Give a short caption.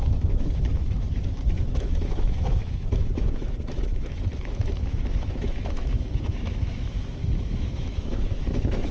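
Wind buffeting the microphone as a mountain bike rolls fast downhill on a dirt singletrack, with a steady tyre rumble and a few brief knocks from the bike going over bumps.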